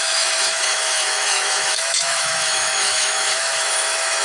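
Handheld rotary tool running with a steady whine while its small wire brush wheel scrubs paint and grime off a die-cast metal toy body, a steady rasping scrub. A couple of sharp ticks about two seconds in.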